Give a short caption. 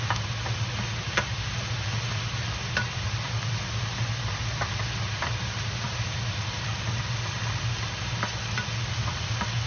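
Sliced mushrooms and onion sizzling in a stainless steel frying pan while a wooden spoon stirs them, knocking and scraping against the pan now and then. A steady low hum runs underneath.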